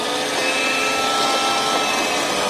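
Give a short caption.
Two kitchen juicers running together: an electric citrus juicer whirring, its motor pitch sagging and recovering as orange halves are pressed down on the reamer, and a vertical slow juicer grinding carrots.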